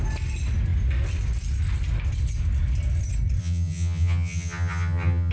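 Keys jangling and clicking as a key is worked in a door lock, over a steady low drone.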